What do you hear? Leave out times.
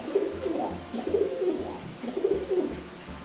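A bird cooing.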